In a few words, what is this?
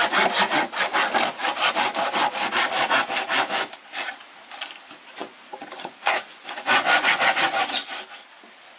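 hand saw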